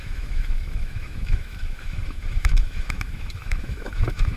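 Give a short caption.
Mountain bike descending a rocky dirt trail: a steady low rumble and hiss from tyres and rushing air on the helmet or chest camera, with sharp knocks and rattles as the bike hits bumps.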